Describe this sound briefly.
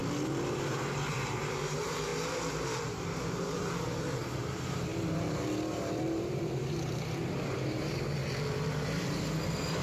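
A field of dirt modified race cars at racing speed, their engines running hard and rising and falling in pitch as they come through the turn and accelerate away.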